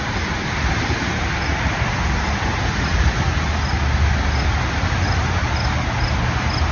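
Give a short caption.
Outdoor ambience: a steady low rumble and hiss.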